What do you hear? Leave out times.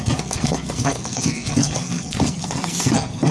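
Stone pestle grinding and pressing chili sambal in a stone mortar (Indonesian cobek and ulekan).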